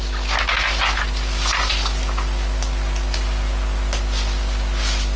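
Paper rustling and handling at a counter: two short flurries of rustling, then a few scattered light clicks and scratches, over a steady electrical hum.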